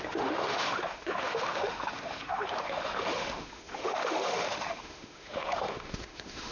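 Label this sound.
wading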